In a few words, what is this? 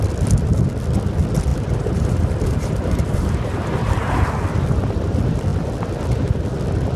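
velomobile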